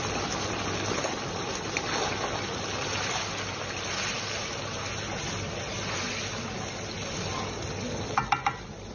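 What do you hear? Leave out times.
Tomato and chilli sauce cooking in a wok, a steady sizzle and bubble.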